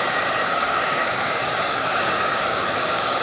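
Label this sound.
hair dryer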